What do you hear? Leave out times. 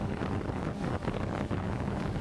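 Small drone's electric motors and propellers buzzing steadily at a fairly high pitch.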